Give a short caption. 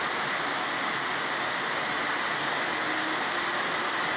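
Steady, even rushing noise with no separate events in it.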